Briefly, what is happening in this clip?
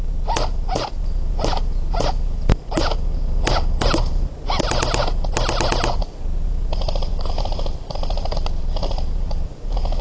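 Airsoft guns firing: a few single snapping shots.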